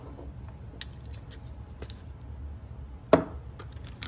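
Light clicks and knocks of kitchen items being handled and set down on a countertop, with one sharper knock about three seconds in.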